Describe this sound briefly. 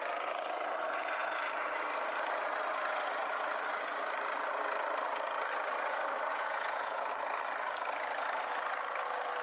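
Helicopter hovering at a distance: a steady drone of its engine and rotor, with a faint even tone running through it.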